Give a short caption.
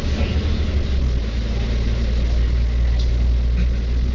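Cabin sound of a moving double-decker bus: a steady low engine and road rumble, with occasional short clicks and rattles.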